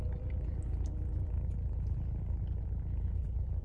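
A person chewing a mouthful of chocolate cake pop-tart, with faint soft mouth clicks, over a steady low rumble inside a car.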